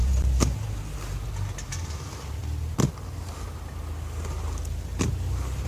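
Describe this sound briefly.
Inline skate wheels rolling on the concrete of a skate bowl, a steady low rumble.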